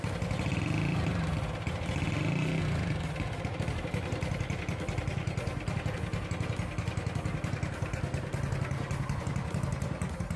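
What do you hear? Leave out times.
Honda C70's small single-cylinder four-stroke engine running at idle.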